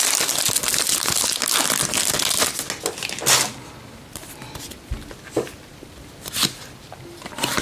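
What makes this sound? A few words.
card packet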